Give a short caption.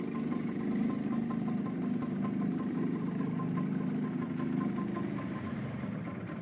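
Suzuki TS 125's two-stroke single-cylinder engine idling steadily while the bike stands.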